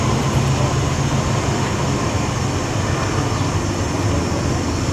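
Steady low mechanical hum over an even background noise, unchanging throughout, with no distinct events.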